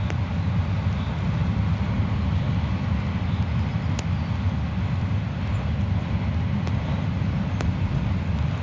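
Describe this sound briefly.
Freight train of wagons loaded with railway sleepers rolling past, a steady low rumble of wheels on the rails with a few faint clicks, and wind on the microphone.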